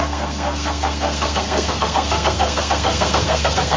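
Engine of a four-wheel-drive articulating boom lift running with an even throb that gets stronger about halfway through.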